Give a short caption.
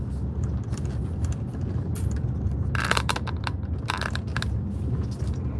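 Steady low rumble of a car's engine and tyres heard from inside the cabin while driving slowly.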